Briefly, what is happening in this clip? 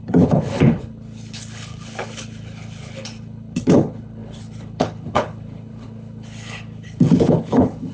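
Wooden knocks and clatters of boards being handled and fitted against a pine door frame.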